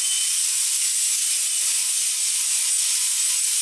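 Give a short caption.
Angle grinder's abrasive disc grinding rust off an antique iron scissor blade.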